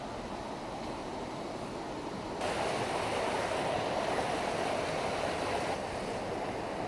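Creek water rushing over rocks, a steady noise that grows suddenly louder about two and a half seconds in and drops back down about three seconds later.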